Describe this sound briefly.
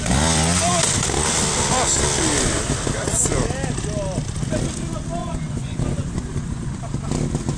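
Trials motorcycle engine running and blipping in short bursts as the rider hops the bike up onto a large rock, with several sharp knocks of the tyres and frame striking the rock.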